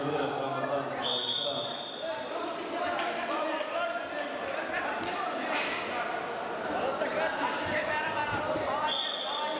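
Referee's whistle blown in two short steady blasts, one about a second in and one near the end, over the hubbub of a wrestling hall: voices calling out and thumps of bodies and feet on the wrestling mat.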